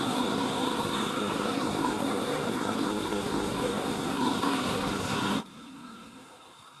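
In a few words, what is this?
tire inflator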